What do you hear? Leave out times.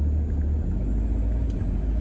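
Alexander Dennis Enviro400H hybrid double-decker bus heard from inside the lower deck while travelling at speed: a loud, steady low rumble from the engine and running gear over road noise, the engine note shifting up and down a few times.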